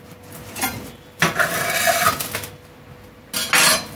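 Plastic cling film rustling over a chicken breast on a granite worktop, then a short, sharp clatter near the end as a steel santoku knife is picked up off the stone counter.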